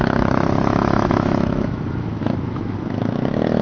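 Motorcycle engine running while riding. Its note is strong at first, drops and quietens about two seconds in, then comes back up near the end.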